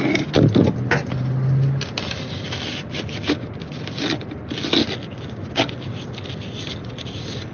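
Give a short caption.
Hand tool scraping and scratching across freshly applied cement stucco.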